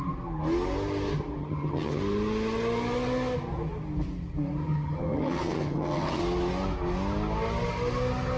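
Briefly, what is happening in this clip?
Car engine heard from inside the cabin, revving up and falling back repeatedly as the car is driven hard through tight bends, with tyre squeal as it slides wide through the corners.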